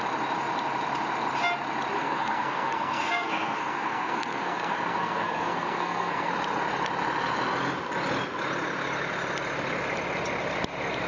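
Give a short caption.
Fire apparatus diesel engines running steadily close by, a constant drone with a steady mid-pitched hum over it.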